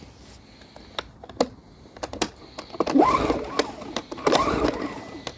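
Yardworks 950W inverter generator's recoil starter pulled twice, each pull a whir that rises and then falls in pitch as the engine turns over without firing. A few clicks and knocks of handling come before the pulls. The owner takes the failure to start for fuel not yet reaching the carburetor.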